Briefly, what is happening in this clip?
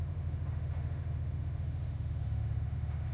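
Excavator's diesel engine running steadily nearby, a continuous low rumble.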